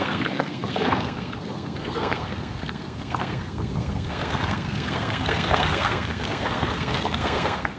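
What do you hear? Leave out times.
Shallow seawater lapping and splashing at the shoreline, in irregular splashes.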